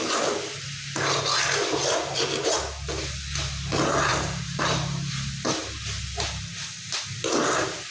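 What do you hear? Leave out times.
Metal spatula stirring and scraping grated coconut and sugar around a non-stick pan in repeated, uneven strokes, with a light sizzle under it. The mixture is being dry-fried on a low flame for coconut laddoo.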